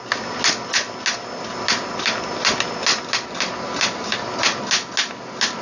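Chef's knife slicing a white radish into thin rounds on a plastic cutting board: a sharp tap each time the blade goes through and strikes the board, about three a second.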